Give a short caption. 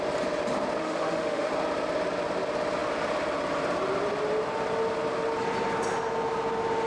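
Industrial quilt-seaming production line running.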